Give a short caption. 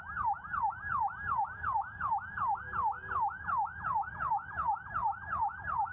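Emergency vehicle siren in its fast yelp.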